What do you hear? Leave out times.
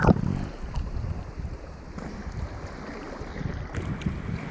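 Seawater sloshing and splashing around a GoPro camera held at the waterline by a swimming snorkeler, with a low rumble throughout.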